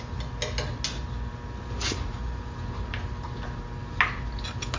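A few scattered light clicks and taps of things being picked up and handled on a workbench, the sharpest about two seconds in and just past four seconds, over a low steady hum.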